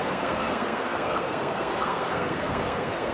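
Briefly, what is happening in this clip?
Sea surf washing steadily on the shore, a continuous hiss of breaking water.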